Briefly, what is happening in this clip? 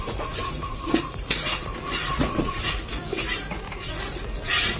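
Buffalo being milked by hand into a steel bucket.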